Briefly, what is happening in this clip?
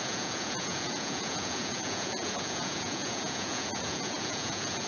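Tall, narrow waterfall plunging down a rock face into a pool: a steady, unbroken rush of falling water.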